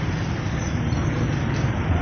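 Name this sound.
traffic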